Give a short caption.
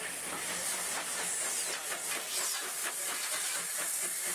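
Steam locomotive hissing steam steadily, with scattered clicks and knocks of train wheels on the rails.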